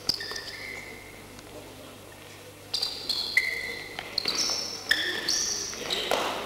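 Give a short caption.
Sports shoes squeaking on a gym floor in short high chirps as the fighters move about, with a few sharp clacks of the wooden fighting canes.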